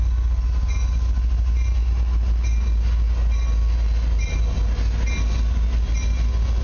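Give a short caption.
A Norfolk Southern local freight train led by an EMD GP59 diesel locomotive, its 12-cylinder 710 engine running with a loud, steady low rumble as the train approaches.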